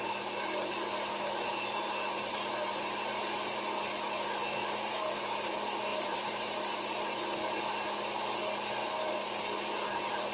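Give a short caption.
Cuisinart countertop blender running steadily on its low setting, blending rolled oats in water into a thin oat drink.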